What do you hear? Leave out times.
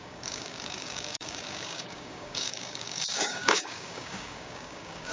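Remote-control model truck's small electric drive motor and gears whirring as it runs, growing louder in a few short spells.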